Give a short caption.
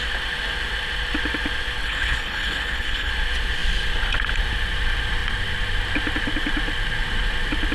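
Steady low rumble and hiss of background noise, with a few faint clicks and short ticking patters.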